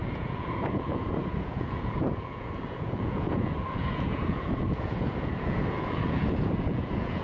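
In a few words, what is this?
aircraft engine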